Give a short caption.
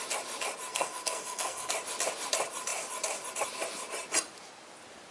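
Chef's knife rapidly chopping fresh coriander on a wooden butcher-block board.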